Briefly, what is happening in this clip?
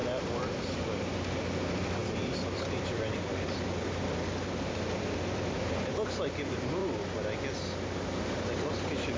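Frigidaire FHWC253WB2 25,000 BTU wall air conditioner running on cool, its fan giving a loud, steady rush of air over a low hum.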